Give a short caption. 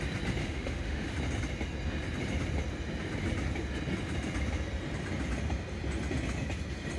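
A freight train passing close by on a slow shunt move.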